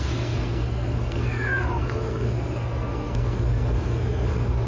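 A cat meowing, a few short falling calls about one and a half to two seconds in, over a steady low rumble.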